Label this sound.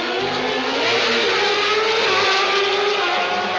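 motorcycle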